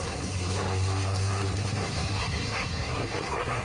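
Golden retriever panting in a quick, steady rhythm of short breaths, about three or four a second.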